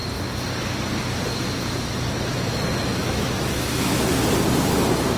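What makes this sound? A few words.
ocean waves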